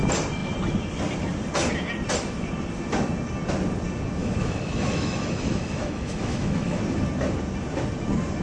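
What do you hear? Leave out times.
Passenger train running along the track, a steady rumble with scattered sharp clicks of the wheels passing over rail joints.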